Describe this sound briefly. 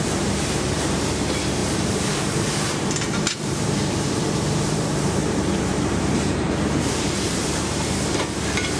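Steady din of workshop machinery while a hydraulic press brake is worked.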